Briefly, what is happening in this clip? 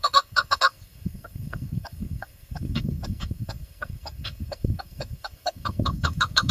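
Caged female chukar partridge calling.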